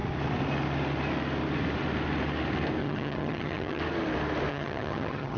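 Outdoor ambience dominated by a steady hum of vehicle engines and a wash of noise, with a faint wavering tone a little past the middle.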